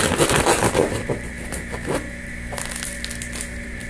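Crusty bread roll crackling as a knife cuts through its crust and the halves are pulled apart: a dense crackle through the first second, then scattered crackles.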